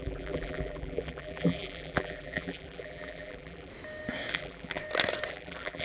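Paramotor trike rolling over bumpy grass. The frame rattles and clicks, and short squeaks come now and then. The rumble fades as it slows down.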